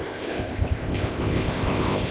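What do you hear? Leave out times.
Freight train passing close by.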